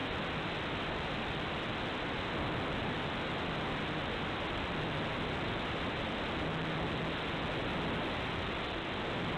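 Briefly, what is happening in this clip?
Loud, steady rush of wind and airflow on the onboard microphone of a flying radio-controlled model airplane, with a faint low hum that comes and goes underneath.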